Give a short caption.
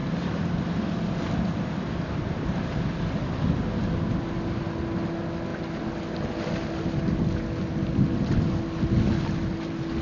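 Boat engine running steadily as a boat passes through the inlet, with wind rumbling on the microphone.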